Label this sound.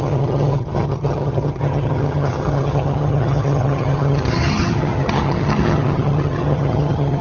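car engine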